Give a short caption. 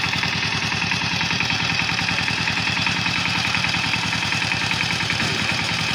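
CHANG TUO 12-horsepower power tiller's single-cylinder diesel engine chugging steadily under load as the tiller works the soil.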